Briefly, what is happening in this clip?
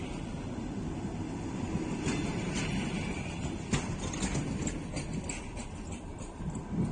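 Passenger train carriages rolling past as the train arrives: a steady rumble of wheels on rail, with sharp clacks, often in close pairs, as the wheels cross the rail joints.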